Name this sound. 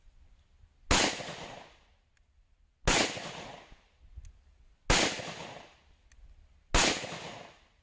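pistol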